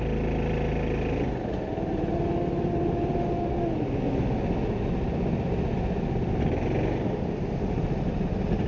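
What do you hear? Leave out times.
Go-kart engine running hard, heard from on the kart.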